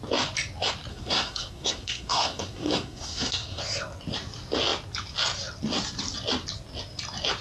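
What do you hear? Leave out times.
Close-up chewing and crunching as a person eats raw cucumber and rice by hand.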